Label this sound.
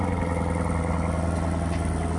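car engine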